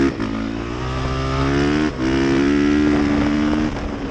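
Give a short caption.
Honda CRF450R supermoto's single-cylinder four-stroke engine, recorded on board, being ridden hard around a paved track: the pitch climbs under throttle, drops sharply at each gear change or when the throttle shuts for a corner, and climbs again, over and over.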